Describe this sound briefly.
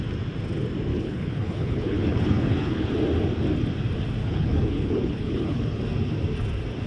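Wind buffeting an action camera's microphone: a steady low rumble that swells and eases.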